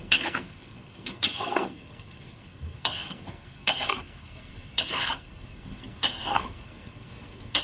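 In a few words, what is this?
wok spatula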